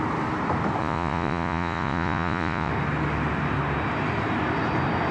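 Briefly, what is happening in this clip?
Twin-engine jet airliner on final approach, landing gear down, passing low overhead.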